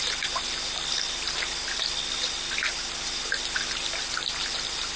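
Lioness lapping water: faint, irregular wet clicks and drips, over a faint steady high whine.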